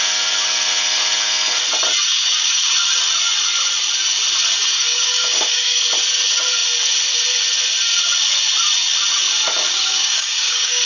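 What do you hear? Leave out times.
Warco Super Mini Lathe running steadily, its tool turning a small brass part held in the chuck, with several steady whining tones over a high hiss.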